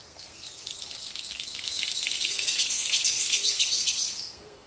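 Highland rainforest wildlife at dawn: a high, rapidly warbling call swells over about four seconds and fades out near the end, with soft low hoots about once a second underneath.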